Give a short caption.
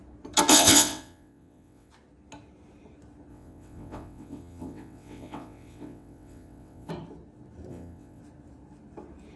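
Rusty steel pipe wrench clamped in a bench vise, clanking and rattling metal on metal as it is worked by hand.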